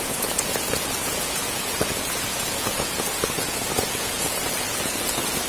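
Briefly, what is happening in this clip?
Steady rain falling on pond water and wet leaf litter, a dense even hiss of many small drops.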